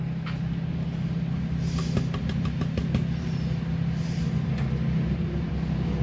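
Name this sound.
gold pan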